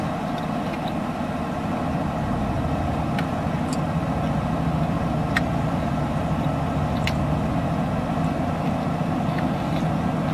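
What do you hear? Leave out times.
Steady hum inside a car's cabin with the engine running, and scattered small clicks and rustles of someone eating.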